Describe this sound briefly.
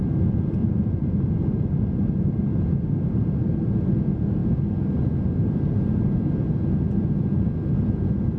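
Boeing 767-300 cabin noise in the climb after takeoff.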